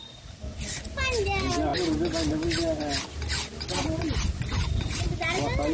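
A broad butcher's blade stroked back and forth on a wetted sharpening stone. A rasping stroke comes about three times a second, starting about half a second in, with voices in the background.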